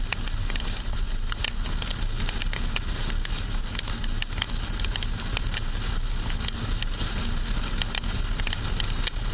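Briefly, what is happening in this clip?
Steady rush of wind and road noise from a car driving on a wet road, heard from a camera mounted on its trunk, with raindrops ticking against the camera housing.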